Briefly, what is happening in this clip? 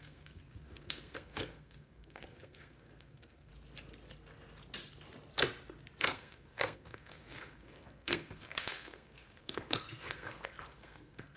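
Hands squeezing and poking glossy slime mixed from lipstick and makeup, giving irregular sticky clicks and crackling pops, with a few sharper pops standing out.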